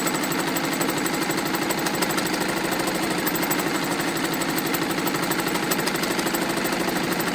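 Vintage Emdeko mechanical sewing machine running steadily at speed, sewing a cam-driven decorative stitch: an even, fast, rhythmic mechanical chatter of the needle and cam mechanism.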